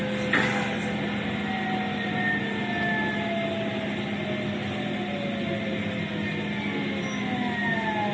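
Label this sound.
tram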